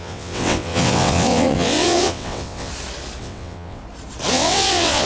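Camouflage fabric of a pop-up photography hide rustling and scraping as a person shifts about inside it, in two stretches: about half a second in and again near the end.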